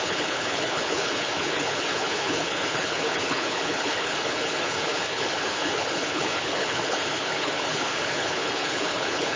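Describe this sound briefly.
Steady, even hiss of an air traffic control radio recording, with no transmission on the frequency.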